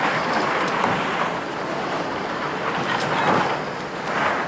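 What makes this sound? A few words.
clothing rustle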